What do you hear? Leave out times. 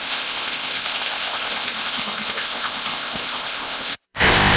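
Water of a pondless waterfall splashing out of black spillway pots and running down a rocky stream bed, a steady rushing and trickling.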